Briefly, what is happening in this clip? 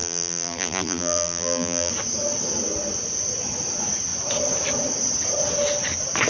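Night insects, crickets, chirring in a steady high drone.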